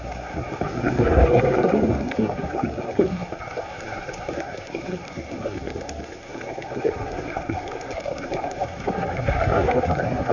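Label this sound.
air bubbles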